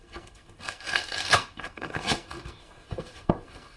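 Cardboard gift box being opened by hand: irregular rustling and scraping of the lid and flaps, with two short knocks near the end.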